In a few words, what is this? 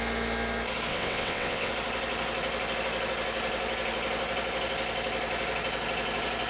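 impact wrench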